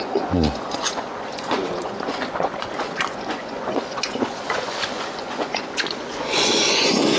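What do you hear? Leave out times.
Close-up eating sounds: chewing and chopsticks clicking against bowls.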